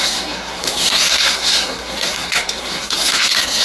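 Plastic packaging and a taped cardboard box rustling and crinkling as they are handled and unwrapped, in a few short bursts, with a sharp click about two and a half seconds in.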